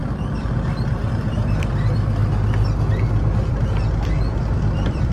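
A fishing trawler's engine running steadily with a low drone. Scattered short, high chirps or squeaks sound over it.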